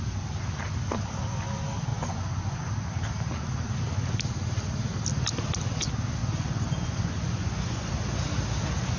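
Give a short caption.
A steady, high-pitched insect drone runs over a continuous low rumble.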